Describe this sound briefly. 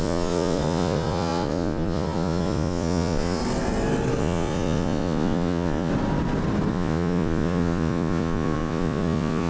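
Sports car engine and road noise heard from inside the cabin on a hard acceleration run.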